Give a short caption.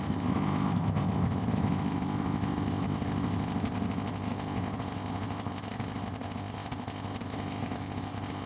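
A pulling tractor's engine on a test run.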